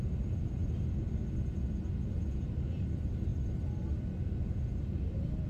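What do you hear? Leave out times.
Steady low roar of a jet airliner's engines and rushing air, heard inside the passenger cabin during the climb after takeoff.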